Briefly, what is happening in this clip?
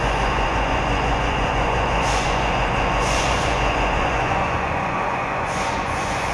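Large mining haul truck's diesel engine running steadily as the truck is manoeuvred slowly.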